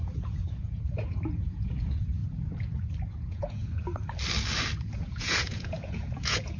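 Small river waves lapping and dripping against the bank, with three louder splashing rushes about four, five and six seconds in, over a steady low rumble.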